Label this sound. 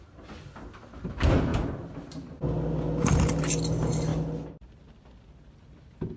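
car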